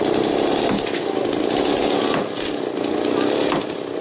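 Chainsaw running steadily as it cuts into the trunk of a large dead tree, with three sharp knocks about a second and a half apart.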